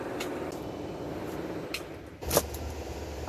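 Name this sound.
vegetable cutting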